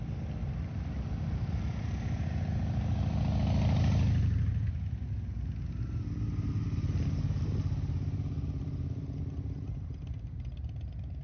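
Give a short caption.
Motorcycle engines running with a steady low rumble.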